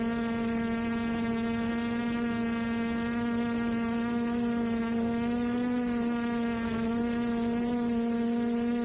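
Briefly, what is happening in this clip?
Quadcopter's electric motors and propellers humming steadily, recorded by the camera on board, with small wavers in pitch.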